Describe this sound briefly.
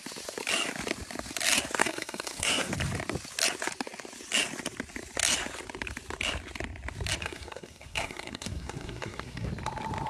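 Thin black ice ringing under ice skates.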